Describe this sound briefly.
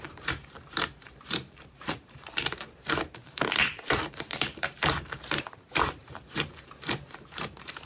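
Slime being squished and pressed by hand: a dense run of irregular wet clicks, pops and crackles, first from golden slime packed with small foam beads.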